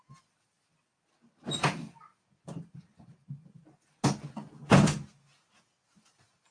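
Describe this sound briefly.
A door being opened and shut, with a few separate knocks and bumps.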